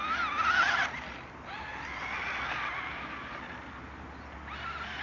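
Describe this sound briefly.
A 1986 Taiyo Jet Hopper RC off-road buggy's electric motor whining and rising in pitch as it speeds up in bursts, with its tyres scrabbling over dirt.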